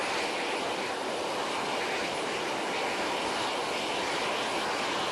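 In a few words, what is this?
jet turbine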